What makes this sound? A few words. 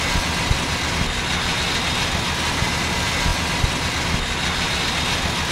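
vacuum truck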